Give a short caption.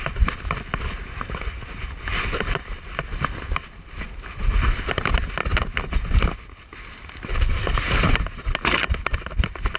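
Wind rumble on a camera mounted on a dog's head, with dense rapid rustling and clicking from the mount and the dog's movement as he trots over a gravel trail.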